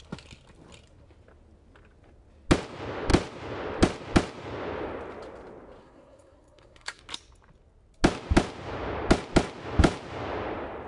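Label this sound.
rifle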